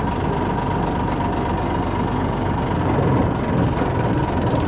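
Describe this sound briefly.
A boat's engine idling steadily, a constant low hum with a faint steady whine over it.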